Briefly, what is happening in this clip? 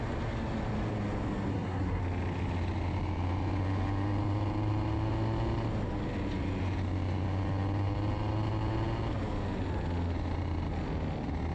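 Vortex KA100 100cc two-stroke kart engine running on track, its revs climbing and dropping several times as it accelerates and lifts.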